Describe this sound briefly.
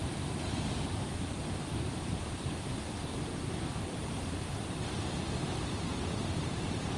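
Chitrakot Falls on the Indravati River in flood: a steady rush of heavy falling water.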